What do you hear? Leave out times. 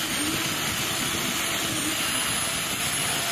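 Angle grinder running with an abrasive polishing wheel while steel hair-clipper parts are held against it, a steady motor whine that wavers and dips in pitch several times under the load of the work.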